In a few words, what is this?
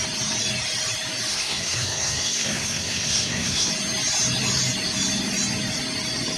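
dental drill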